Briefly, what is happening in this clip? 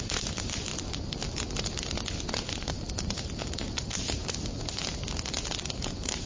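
Fire crackling: irregular sharp pops and snaps over a low steady rumble.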